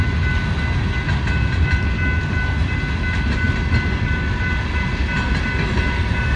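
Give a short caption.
Freight cars of a BNSF mixed-freight train rolling past, a steady low rumble of wheels on rail.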